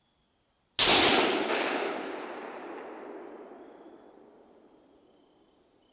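A single rifle shot about a second in, its report rolling away in a long echo that fades over about five seconds.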